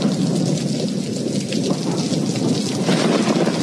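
Rain-sound ringtone: a recording of heavy rain, a steady dense hiss with a low rumble.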